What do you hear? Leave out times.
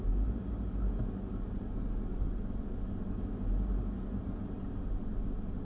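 Steady cabin noise of a car driving at low speed: a low engine hum with the air-conditioning fan running, heard from inside the car.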